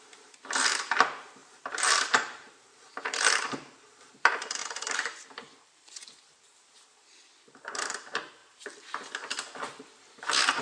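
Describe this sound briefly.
Ratchet wrench clicking in repeated short strokes, with pauses between runs, as it turns the threaded press tool that draws a new front wheel bearing little by little into the hub.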